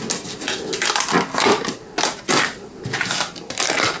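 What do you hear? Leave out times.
Sticker booster packets and loose stickers handled on a table.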